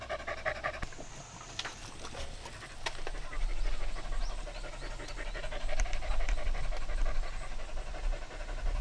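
A hunting dog panting quickly and steadily, with a low rumble underneath that grows louder from about three and a half seconds in.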